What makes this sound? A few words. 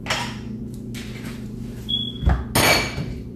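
spoon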